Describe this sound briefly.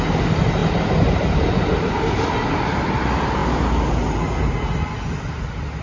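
VIA Rail's Ocean passenger train rolling across a concrete rail overpass and moving off, mixed with cars driving past on the road beneath.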